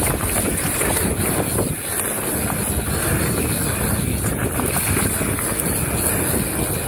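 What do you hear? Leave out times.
Wind buffeting the microphone and tyres rolling over a packed dirt trail as a mountain bike descends at speed, with the bike knocking and rattling over bumps throughout.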